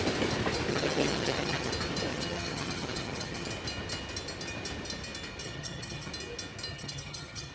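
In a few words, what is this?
freight train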